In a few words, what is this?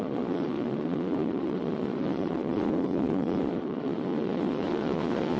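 wind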